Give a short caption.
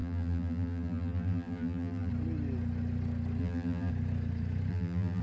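Engine of a Niva-Marsh swamp vehicle running steadily under load at close range as the big low-pressure tyres work through the bog.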